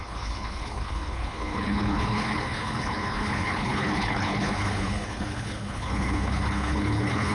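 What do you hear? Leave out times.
Mercedes-Benz Axor 1840 truck's straight-six diesel revved in quick repeated blips through a button-operated loud exhaust, each blip a short surge.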